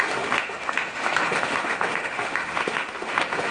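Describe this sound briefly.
Applause from an audience and the cast: a steady patter of many hands, with a number of sharper single claps standing out.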